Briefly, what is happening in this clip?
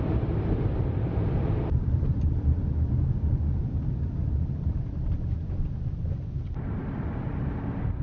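Road and engine noise heard from inside a moving car.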